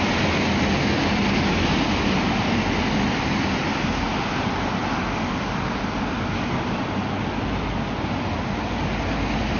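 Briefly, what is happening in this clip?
Road traffic on a rain-wet street.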